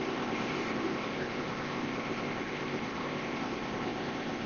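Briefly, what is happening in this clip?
Mori Seiki NVX5100 vertical machining center's spindle running at a steady speed with no cutting: an even whine of several steady tones over a rush of noise, sounding smooth and healthy.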